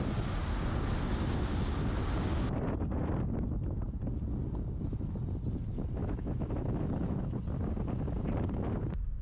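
Wind buffeting the microphone of a moving car, over a steady low road rumble. The high hiss cuts off suddenly about a third of the way in, leaving the lower rumble.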